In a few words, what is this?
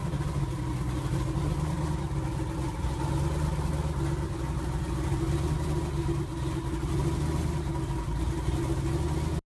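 car engine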